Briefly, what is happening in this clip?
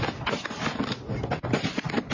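Plastic pet food pouches crinkling and rustling as they are handled and stood in a row on a shelf, a dense run of crackles and small taps.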